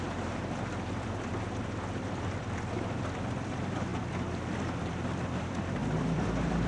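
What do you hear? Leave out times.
A motorboat's engine running steadily under a rush of wind and water.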